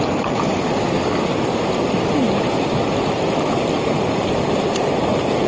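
Mountain torrent rushing over rocks: a steady rush of water, with a faint click about half a second in and another near the end.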